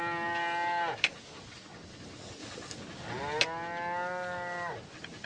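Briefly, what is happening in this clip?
Cattle mooing.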